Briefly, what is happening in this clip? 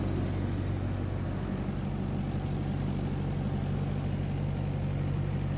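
A tractor's diesel engine running steadily under load, driving a multicrop thresher through its power take-off while crop is fed in: a continuous low drone mixed with the thresher's rushing noise as chaff is blown out.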